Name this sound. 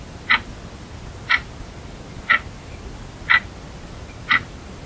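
clock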